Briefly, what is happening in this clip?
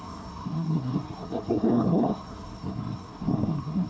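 Red fox growling.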